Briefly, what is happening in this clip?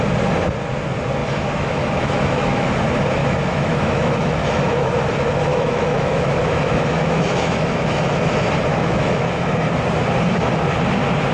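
Nagoya subway 2000-series electric train running through a tunnel, heard from inside the car at the front: a steady rumble of wheels on rail and running gear, with a faint steady hum running through it.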